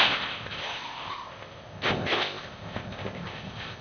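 Rustling as gift clothes in their packaging are handled, in two short bursts about two seconds apart.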